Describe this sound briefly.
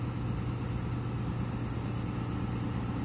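Pakistan Railways diesel-electric locomotive's engine idling steadily.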